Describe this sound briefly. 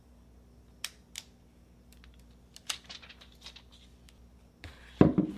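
Clear protective plastic film being peeled off a new Apple TV 4K and its remote, crinkling, with scattered light handling clicks.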